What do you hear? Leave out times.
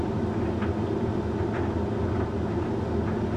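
Hoover Link X Care HLX C10DRGR condenser tumble dryer running mid-cycle on a load of shirts: a steady hum from the motor and turning drum, with scattered light clicks and taps as the shirts tumble.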